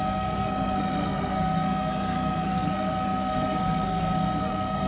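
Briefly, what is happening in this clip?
News helicopter's turbine engine and rotors.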